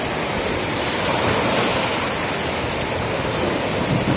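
Sea surf: small waves breaking and washing up a sandy beach in a steady rush.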